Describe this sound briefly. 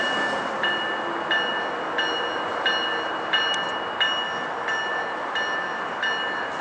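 GO Transit bi-level commuter train passing.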